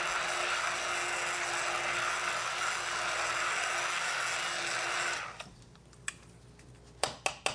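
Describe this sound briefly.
Handheld immersion blender running steadily while it blends a sauce in a saucepan.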